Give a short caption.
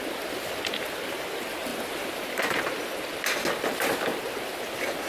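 River stones dropped one after another into a steel wheelbarrow tray: sharp clanks and knocks of rock on metal and rock on rock, in quick clusters.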